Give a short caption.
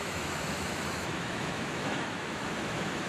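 Steady, dense background noise of a truck assembly plant floor. Its texture shifts abruptly a few times.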